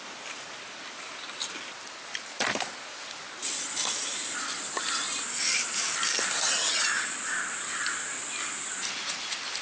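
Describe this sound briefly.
A cleaver striking a wooden chopping stump.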